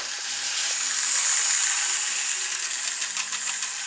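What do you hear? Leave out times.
Electric model railway train running along the track.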